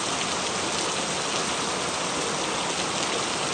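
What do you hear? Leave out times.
Steady rain falling: an even hiss with faint, scattered ticks of drops.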